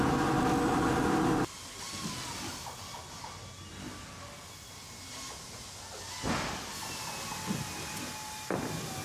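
Ventilation fan and laser engraver running together with a steady hum of several held tones, cutting off suddenly about one and a half seconds in. After that there is only a faint low background with a couple of soft knocks.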